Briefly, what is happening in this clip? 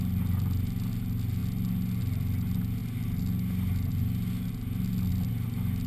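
Four Winns motorboat's engine running steadily at speed while towing a tube: a loud, low, steady drone with little high sound and a faint regular pulse.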